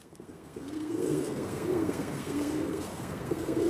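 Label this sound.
pigeon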